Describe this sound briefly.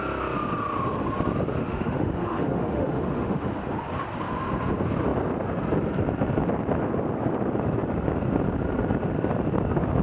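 Yamaha YBR 125's single-cylinder four-stroke engine running under way, mixed with steady wind and road noise on a helmet-mounted microphone.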